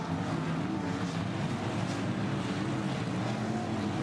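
IMCA Modified dirt-track race cars' V8 engines running together, several overlapping engine notes that waver up and down in pitch.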